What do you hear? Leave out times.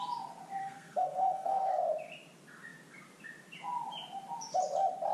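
Spotted dove (derkuku) cooing.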